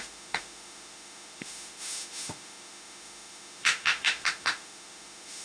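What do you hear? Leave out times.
Sharp hard taps on a work surface while sanding model kit parts: four evenly spaced taps.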